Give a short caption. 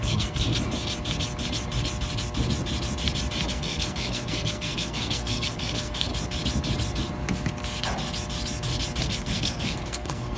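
Fine 3000-grit wet sandpaper on a sanding block rubbing back and forth over the wet varnished hull of a wooden half model, in quick, even strokes: the finish wet sanding of the varnish toward a smooth, high-gloss surface.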